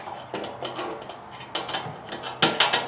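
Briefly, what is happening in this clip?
Ratcheting wrench clicking as it tightens the nut on a generator wheel's axle bolt.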